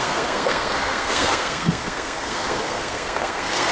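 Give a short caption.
Sea waves washing in, a rushing noise that swells and eases several times.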